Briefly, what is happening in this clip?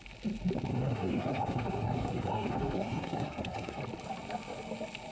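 Underwater scuba breathing.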